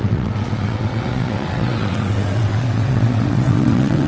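Road traffic on a busy city street: motor vehicle engines running as cars, vans and motorbikes pass, with one heavier engine getting louder in the second half.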